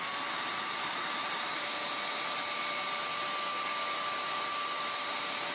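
RV gas furnace's 12-volt blower motor and squirrel-cage fan switched on, quickly spinning up to a steady whine over a rush of air. It runs smooth, which the owner takes as a good sign that the fan was not damaged by the mouse that had jammed it.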